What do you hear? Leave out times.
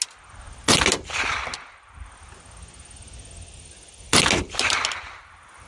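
Three single shots from a GSG-16 .22 semi-automatic rifle.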